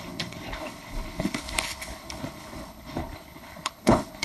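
Light handling and movement noises while a paper plate of hot dogs is carried: scattered soft clicks and rustles, with one sharp knock about four seconds in.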